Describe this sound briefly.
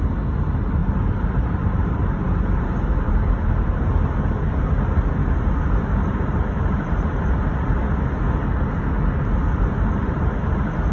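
Steady road noise of a car driving at speed: tyre and engine hum, heaviest in the low end, at an even level.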